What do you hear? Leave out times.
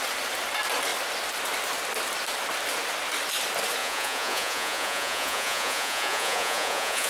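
Steady rain falling into a puddle strewn with fallen maple leaves: an even hiss dotted with many sharp individual drop hits.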